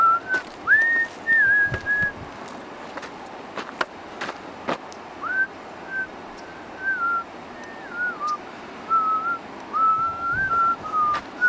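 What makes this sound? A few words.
whistling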